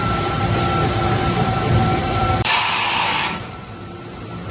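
Mazak PFH-5800 horizontal machining center running with a steady hum and a few held whining tones, then, just past halfway, a sudden sharp hiss of compressed air lasting about a second as the spindle releases its tool; after the hiss the machine runs quieter.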